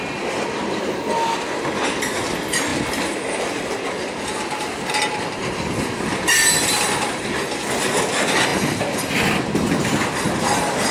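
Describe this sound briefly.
Freight cars, mostly tank cars, rolling slowly past on steel wheels as the train is shoved from behind, with clacking over the rail joints.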